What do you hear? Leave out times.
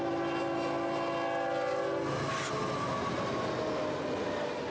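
Freight train horn sounding three blasts, the last one long, as the train approaches.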